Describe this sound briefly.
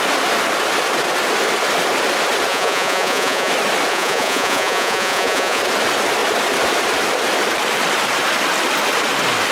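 Forest river rushing steadily over rocks.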